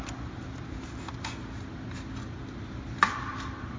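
Check valve number two being slid out of the stainless-steel body of a Watts 957 reduced-pressure backflow preventer and handled, giving faint scrapes and small clicks, with one sharp click about three seconds in, over a steady low hum.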